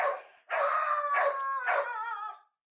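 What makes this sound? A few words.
dog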